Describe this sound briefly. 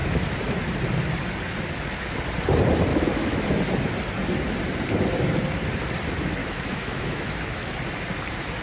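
Heavy rain pouring steadily onto a thatched roof and the ground.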